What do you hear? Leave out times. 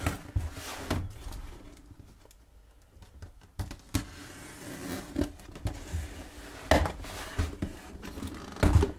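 A knife slitting packing tape on a cardboard box, with scraping and crackling of the tape and cardboard, and scattered sharp knocks as the box is handled.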